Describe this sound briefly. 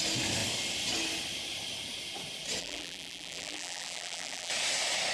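Steam hissing from steam locomotives standing under steam.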